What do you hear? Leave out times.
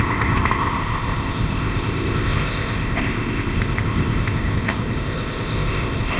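Small motorcycle running along a road in traffic: a steady engine hum under road and wind noise on the microphone.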